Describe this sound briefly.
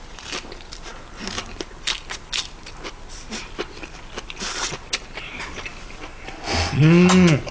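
A man chewing a mouthful of lettuce wrap filled with beef bulgogi and rice, with many short sharp mouth clicks.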